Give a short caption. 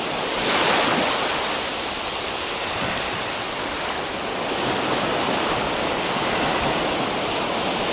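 Small waves breaking and washing up a sandy beach.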